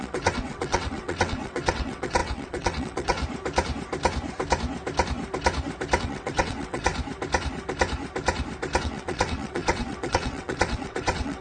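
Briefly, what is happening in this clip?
Lister JP2 two-cylinder diesel engine ticking over nicely with a steady, even beat, running sweetly again after years of standing idle.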